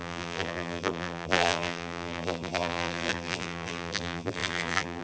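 Cardboard bakery box being opened and the wax paper and paper cupcake liners of small cheesecakes being handled and peeled, a run of short paper crackles and rustles.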